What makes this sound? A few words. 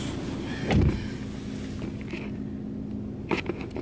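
car door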